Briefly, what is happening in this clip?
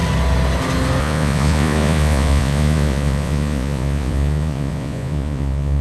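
Off-road trucks, a Toyota Tacoma pickup and a Toyota FJ Cruiser, driving through muddy puddles on a dirt trail: a steady engine rumble with water splashing and tyre noise.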